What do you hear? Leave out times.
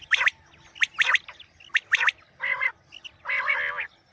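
Quail calls played as a hunting lure: loud, repeated bursts of rapid, stuttering notes with short gaps between them.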